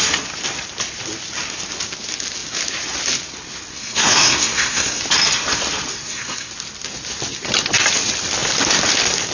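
Wild boars scrambling inside a wire-mesh cage trap, their hooves scuffling on dry dirt, with a loud sudden knock about four seconds in and a smaller one a second later.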